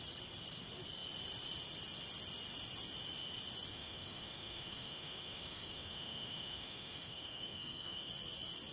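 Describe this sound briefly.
Night chorus of crickets: a steady high-pitched trilling throughout.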